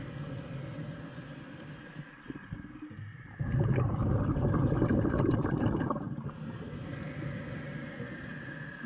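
Underwater water noise against a camera housing, a murky churning and gurgling that surges louder for a few seconds from about three and a half seconds in, then settles back.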